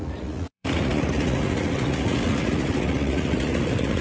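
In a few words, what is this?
engine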